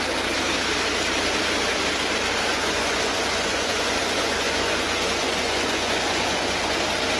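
Floodwater rushing steadily through a flooded residential street, an even hiss of moving water.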